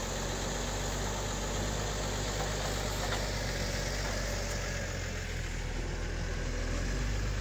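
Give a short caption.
New Holland T6070 tractor's diesel engine running steadily at a low, even speed.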